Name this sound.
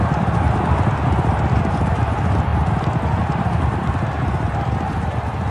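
horse hooves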